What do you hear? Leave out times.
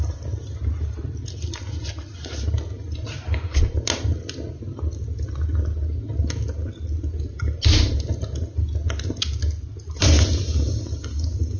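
Split firewood burning in a wood stove's open firebox, crackling with irregular snaps and pops.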